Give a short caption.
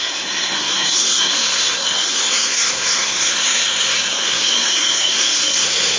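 Kubota M6040SU tractor's diesel engine running steadily under load in deep mud.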